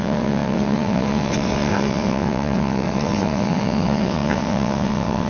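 Steady rushing hum of a street stall's stove burner under a pan of noodles simmering, with a few light clicks as a metal spatula is worked in the pan.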